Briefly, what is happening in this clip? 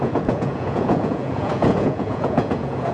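KiHa 40 diesel railcar running along the line: a steady diesel engine hum under the clickety-clack of wheels passing over rail joints, with scattered clicks throughout.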